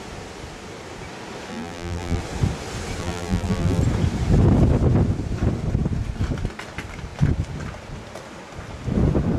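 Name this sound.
wind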